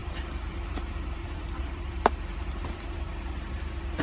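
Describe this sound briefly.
Car engine idling, a steady low hum heard from inside the cabin.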